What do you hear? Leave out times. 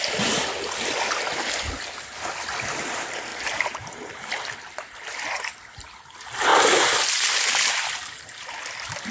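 African elephant bull wading and splashing in a waterhole, water sloshing and splashing in loud bursts several times.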